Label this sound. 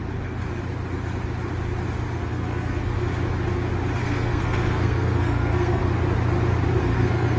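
subway train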